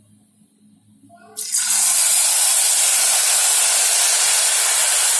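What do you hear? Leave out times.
Wheat-flour malpua batter frying in hot ghee in a kadhai.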